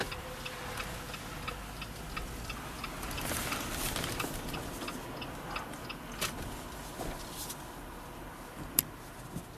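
A car's turn signal clicking steadily, about two to three ticks a second, over the low rumble of the engine and road noise inside the cabin. The clicking stops about five and a half seconds in, as the turn is completed.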